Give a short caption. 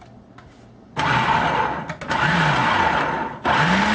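Electric food processor pulsed several times, its motor spinning up and winding down with each short press.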